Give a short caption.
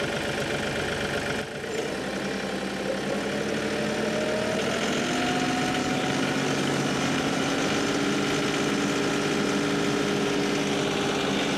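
Kioti DK6010 SE compact tractor's diesel engine running as the tractor is driven slowly.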